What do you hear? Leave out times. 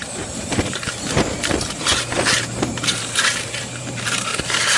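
Knife and fork clinking and scraping on a metal plate as roast beef and potatoes are carved, in many short irregular strokes. A steady low hum runs underneath.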